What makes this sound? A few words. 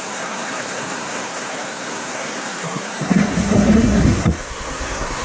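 wind noise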